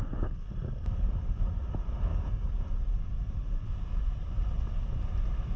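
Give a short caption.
Wind buffeting the microphone of a moving motorcycle, a steady low rumble, with the motorcycle's engine running beneath it.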